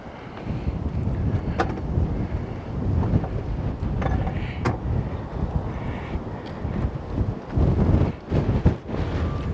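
Wind buffeting the microphone: a gusty low rumble that swells and fades, with a few sharp clicks, at about one and a half, four and a half and eight and a half seconds in.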